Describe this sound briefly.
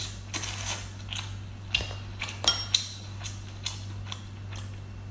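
Close-miked eating of king crab legs: irregular wet biting, sucking and chewing sounds as the meat is pulled from the shell.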